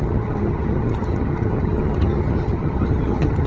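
Steady interior noise in the cabin of a Boeing 737 MAX 8 airliner: a deep, even rumble with a constant hum running through it.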